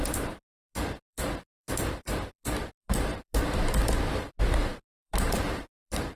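Computer mouse clicks and keyboard key presses in short separate bursts, about two a second, with dead silence between them.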